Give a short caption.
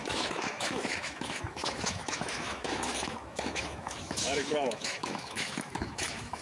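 Doubles tennis on a clay court: sharp, irregular hits of racket on ball and ball bounces.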